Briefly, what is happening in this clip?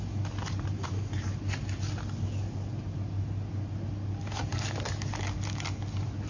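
Paper and thin cardboard handled by hand: booklet pages turned and a cardboard CD sleeve shuffled, in short scattered rustles and clicks over a steady low hum.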